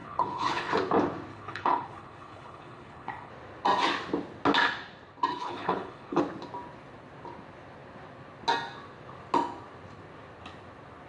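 Metal spatula and spoon clanking and scraping against a steel wok while stir-frying, in irregular knocks that ring briefly, the loudest about three and a half and four and a half seconds in.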